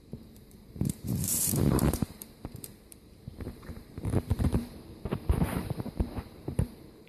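Irregular rustling and soft bumps close to the microphone, loudest in two spells, about a second in and again from about four seconds in. It is blanket rustle and handling noise as kittens shift about in a blanket-lined wicker basket.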